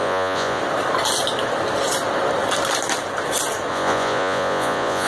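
Lay's potato chips being chewed: scattered sharp crunches, some in quick pairs, over a steady faint hiss.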